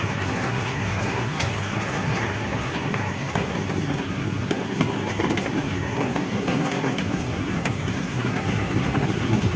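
Thunderstorm downpour: heavy rain pouring steadily on the roof and garden, with scattered sharp taps of drops hitting close by.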